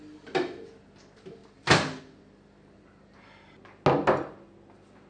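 Several sharp knocks and thuds of kitchen handling, the loudest about two seconds in. Near the end comes a quick double knock as a large glass bowl is set down on the table.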